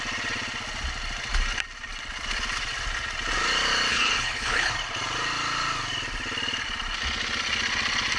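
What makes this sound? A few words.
dirt bike engine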